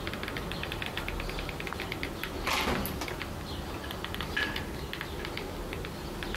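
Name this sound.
handling noise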